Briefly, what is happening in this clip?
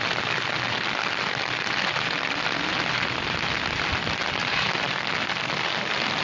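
Steady rain falling, an even, dense hiss of drops on the ground and surfaces.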